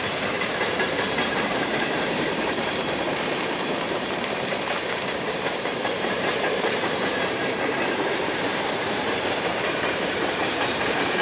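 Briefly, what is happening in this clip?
Freight cars of a long mixed freight train (tank cars, covered hoppers, boxcars) rolling past, their steel wheels clattering on the rails in a steady rush that swells and eases slightly.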